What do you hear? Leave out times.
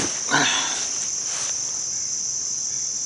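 A steady high-pitched drone of insects calling.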